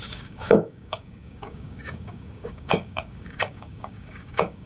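Carving knife taking short slicing cuts along the rim of a green black walnut bowl: crisp irregular snicks, the loudest about a second in, then several more, a second or so apart. These are light finishing cuts.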